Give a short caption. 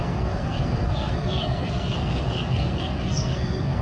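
Steady low rumble of a diesel-hauled passenger train running away along the track.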